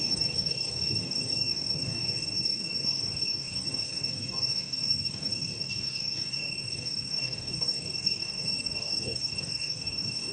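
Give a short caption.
Insects droning: one steady, unbroken high-pitched whine.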